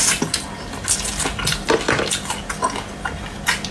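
Cooked hermit crab shell crackling and snapping as it is bitten and pulled apart by hand, with scattered clicks from chewing and handling; the sharpest crack comes right at the start and two more about two seconds in.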